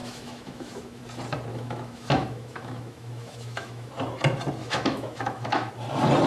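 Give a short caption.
Plastic sliders being pushed and slid into the slots of a Giffin Grip's plastic disc: scattered clicks and rubbing scrapes.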